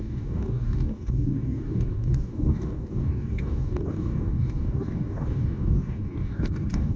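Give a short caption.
Wind buffeting the microphone over the rumble and rattle of a cyclocross bike ridden across rough ground, with scattered sharp clicks and knocks.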